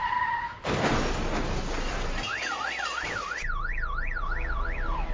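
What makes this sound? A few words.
tyre screech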